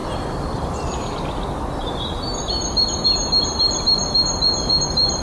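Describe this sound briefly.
Forest ambience.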